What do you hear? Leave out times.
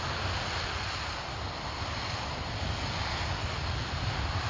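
RS-25 liquid-hydrogen/liquid-oxygen rocket engine firing on a test stand, a loud, steady roar that swells and eases slightly but never stops.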